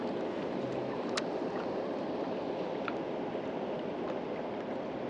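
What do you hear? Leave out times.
Steady wind and water noise at the edge of a wide river, with a couple of faint sharp clicks.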